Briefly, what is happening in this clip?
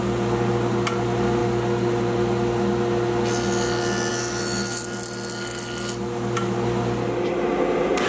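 Delta jointer running with a steady motor hum, its cutterhead planing a board.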